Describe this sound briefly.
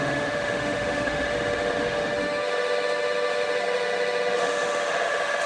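An angle grinder's cut-off wheel cutting through a 4140 steel bar, a steady high whine.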